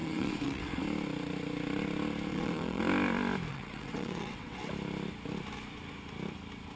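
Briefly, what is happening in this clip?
Dirt bike engines on a trail ride.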